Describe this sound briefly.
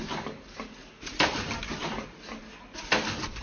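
Richpeace automatic surgical mask machine running.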